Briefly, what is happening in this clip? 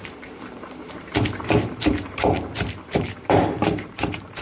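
Wooden pestle pounding red chilies, garlic and fish in a wooden mortar.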